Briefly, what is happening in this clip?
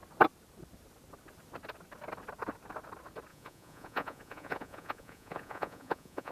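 Sped-up handling noise from hi-fi and studio equipment and cables being taken apart and moved.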